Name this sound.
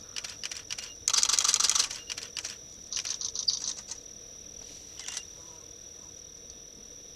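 insect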